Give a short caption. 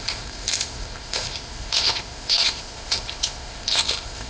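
A spoon or spatula stirring and clinking against a cooking pan of frying onions and tomatoes, with a light sizzle under irregular sharp taps.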